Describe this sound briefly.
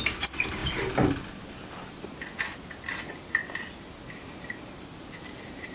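Hand brace turning an auger bit into a wooden handle clamped in a vise.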